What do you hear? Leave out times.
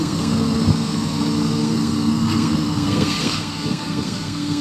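Engine of construction machinery running steadily with a constant hum during a concrete pour.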